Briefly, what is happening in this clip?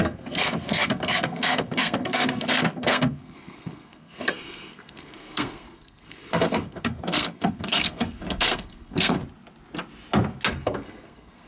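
Hand ratchet wrench clicking in quick runs as a fastener is turned.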